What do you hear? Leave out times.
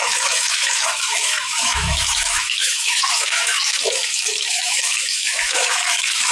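Batter-coated chicken pieces deep-frying in hot oil.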